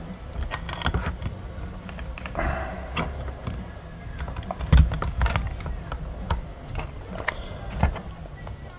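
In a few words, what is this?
trading cards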